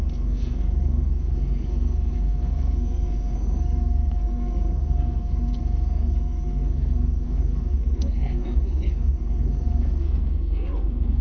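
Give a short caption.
Car engine idling, heard from inside the parked car's cabin: a steady low drone throughout.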